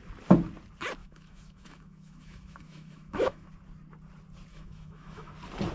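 Hunting clothing and gear being handled: fabric rustling with a few short sharp zips and clicks, the loudest about a second in and about three and a half seconds in, over a faint steady low hum.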